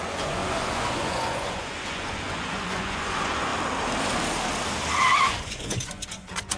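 A car driving up fast and braking hard to a stop, its tyres skidding, with a short squeal about five seconds in. A few sharp ticks follow near the end.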